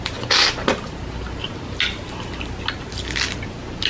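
Close-up eating sounds from a seafood boil: biting and chewing, with a handful of short, sharp wet clicks and crackles a second or so apart.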